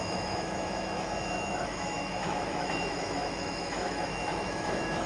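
A spray dryer running: a steady mechanical hum and rush with several high, steady whining tones.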